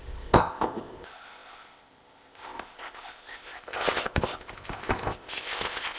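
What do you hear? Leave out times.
Clear plastic bags crinkling and rustling in a cardboard box as they are handled, in two long spells. Before that come quieter stovetop kitchen sounds.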